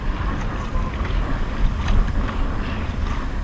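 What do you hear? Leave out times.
Wind buffeting the microphone of an action camera on a moving dragon boat, a steady low rumble, with water splashing and churning from the crew's paddle strokes.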